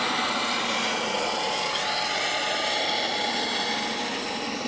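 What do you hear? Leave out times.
U.S. Coast Guard MH-65 Dolphin helicopter in flight.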